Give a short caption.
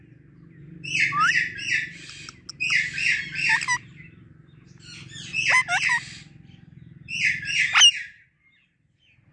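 Indian ringneck and Alexandrine parakeets calling.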